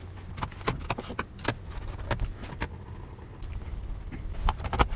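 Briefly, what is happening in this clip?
Small scattered clicks and knocks of a screwdriver, screws and plastic as a 2.5-inch laptop hard drive is screwed into its bay and the laptop's bottom cover is fitted and screwed down.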